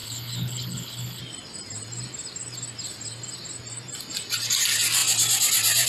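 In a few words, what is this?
bird chick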